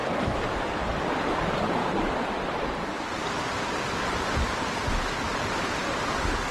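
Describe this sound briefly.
Steady rush of churning whitewater in a river rapid, heard close to the water, with a few low thumps.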